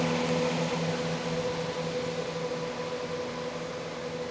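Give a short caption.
A Class 170 Turbostar diesel multiple unit, with MTU engines, is pulling away on full power to climb the Lickey Incline. Its engines and cooling fan give a steady whine, described as screaming, over a rushing noise. The sound fades gradually as the train draws away.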